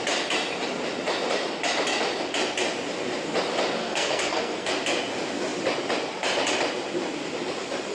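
Passenger train cars rolling past alongside a station platform, with a steady clatter of wheels clacking over rail joints.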